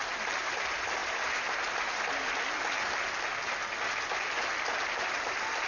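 Audience applauding steadily, many hands clapping at once, after a choral and dance performance.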